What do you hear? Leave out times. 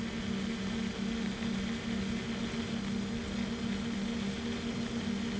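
DJI F450 quadcopter's motors and propellers humming steadily in flight, as picked up by its onboard camera.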